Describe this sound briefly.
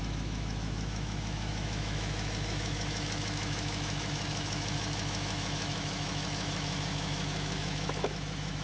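A 2021 Dodge Charger's 5.7-litre Hemi V8, fitted with an aFe Silver Bullet throttle body spacer and an open cone air filter, idling steadily with the hood open.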